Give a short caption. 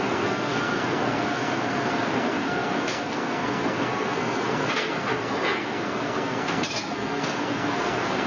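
Steady background noise of a commercial kitchen.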